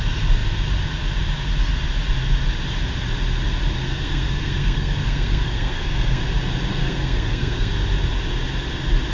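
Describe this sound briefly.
Inside the cabin of a 2010 Subaru Impreza on the move: its flat-four engine running, with low tyre and road rumble from a snow-covered road.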